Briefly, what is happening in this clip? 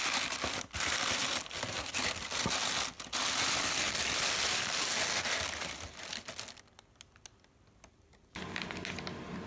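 Honeycomb kraft-paper packing wrap crinkling and tearing as it is handled and pulled out of a cardboard box.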